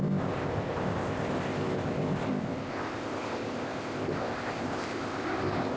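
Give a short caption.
Motorboat engines running on the water over the wash of waves, with wind on the microphone.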